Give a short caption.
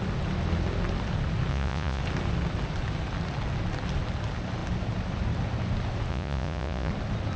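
Steady typhoon rain falling on wet pavement and grass, with scattered tiny drop ticks and a steady low rumble underneath.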